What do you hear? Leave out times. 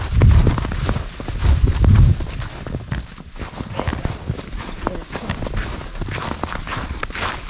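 Footsteps crunching through thin snow at a walking pace, a steady run of short crunches. Several gusts of wind buffet the microphone with a low rumble.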